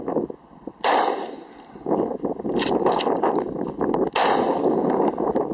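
Two gunshots about three seconds apart, each a sharp crack with a short echoing tail.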